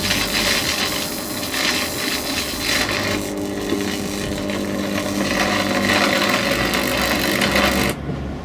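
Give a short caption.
High-voltage arc crackling and sizzling through a sprig of Leylandii caught in the grid of a bug zapper powered by microwave oven transformers at about 4,000 volts.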